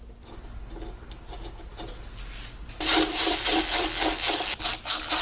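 Light scraping and clicks as a lifter cover and its bolts are set in place on an engine block, then a cordless driver starts about two and a half seconds in, spinning a bolt down with a steady, buzzing run.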